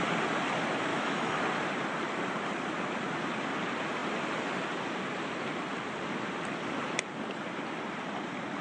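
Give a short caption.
Muddy swamp water surging and churning as the ground collapses into a sinkhole.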